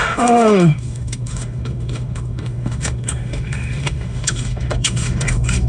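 Close-up chewing of a mouthful of pizza crust: many small, irregular mouth clicks and soft crunches over several seconds.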